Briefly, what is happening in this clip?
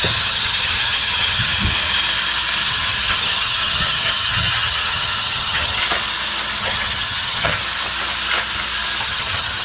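Fisher-Price GeoTrax battery-powered toy train running along plastic track: a steady whirring hiss from its small motor and wheels, with faint clicks. A few soft low thumps are scattered through it.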